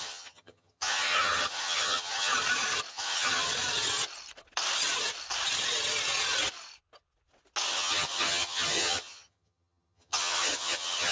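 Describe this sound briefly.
Electric angle grinder with a thin cut-off disc cutting through sheet-steel body panel, a harsh grinding hiss.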